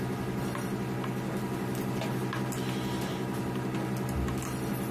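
A few scattered light clicks and taps as a small electric motor and its wiring are handled and pulled from a plastic tool housing, over a steady low hum.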